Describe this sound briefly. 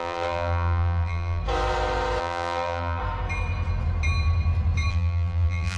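EMD SD40-2 diesel locomotive and its freight train rumbling past.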